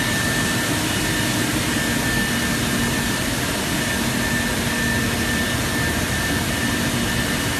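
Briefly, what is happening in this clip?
Bridgeport VMC800/22 vertical machining centre running under power.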